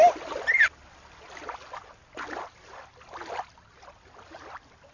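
Water sloshing and lapping in short, irregular washes.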